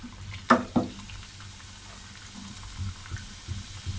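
Fafda strips of gram-flour dough deep-frying in hot oil, a soft sizzle and crackle. Two sharp knocks about a second in are the loudest sounds.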